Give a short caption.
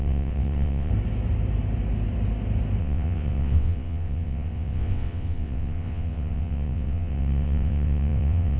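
Inside a Scania K230UB city bus cruising on the road.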